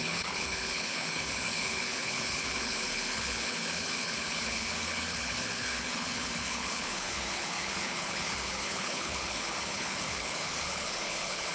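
The engine of a tracked swamp carrier runs steadily as the machine crawls up a grassy slope.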